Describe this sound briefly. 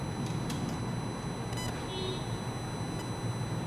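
Steady low background hum, with a few faint light clicks as the hair is combed and fixed with a plastic hair clip.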